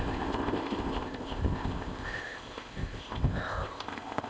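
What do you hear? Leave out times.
Mountain bike descending fast on a loose dirt downhill trail.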